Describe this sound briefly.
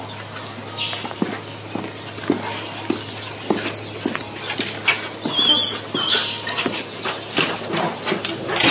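Dogs whimpering faintly.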